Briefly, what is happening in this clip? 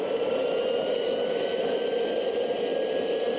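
Swiwin SW120B micro turbojet RC engine running loud: a steady roar with a high turbine whine that climbs slowly in pitch as the engine spools up toward full throttle.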